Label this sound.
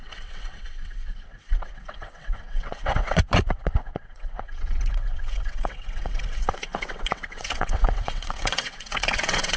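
boat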